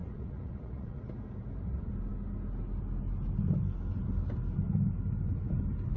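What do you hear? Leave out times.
Car driving slowly over a rough, potholed dirt road, heard from inside the cabin.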